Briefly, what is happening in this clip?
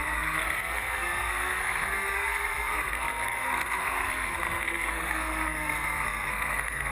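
Motorcycle engine under way, heard from on board over a steady rush of wind. It holds a steady note with one step in pitch.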